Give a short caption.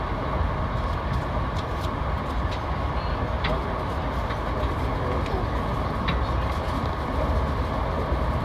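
Steady low rumble of a VIA Rail passenger train running at speed, heard from inside the coach: wheels on the rails and running gear, with a few faint clicks.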